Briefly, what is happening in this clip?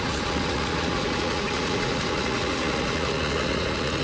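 Heavy diesel engine of a Kenworth off-highway rock truck idling steadily.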